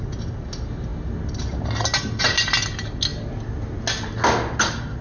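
Metal clinking and clattering as the screws and side cover plate come off a V55 diesel engine's fuel injection pump and are set down among tools on the workbench: a cluster of sharp clinks about one and a half to two and a half seconds in, and a few more near the end.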